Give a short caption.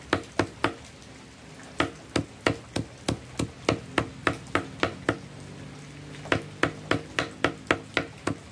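Machete blade chopping fermented coconut husk fibre against a wooden block, shredding it into cocopeat.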